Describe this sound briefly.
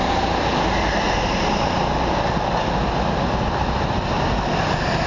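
Steady, loud mechanical running noise of go-kart engines.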